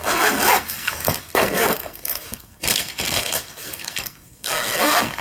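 Irregular rustling and crinkling as a fabric knitting-needle storage case with clear plastic pockets is handled and opened out, with a few soft clicks.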